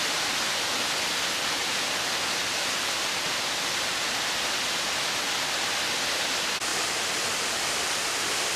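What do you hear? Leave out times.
Waterfall cascades pouring down a rocky ravine, a steady, unbroken rush of white water from a stream swollen by heavy rain.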